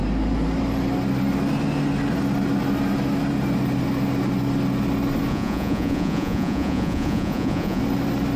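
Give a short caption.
A Dennis Dart SLF bus's engine cooling fan whines steadily over the engine and road noise, heard from inside the bus.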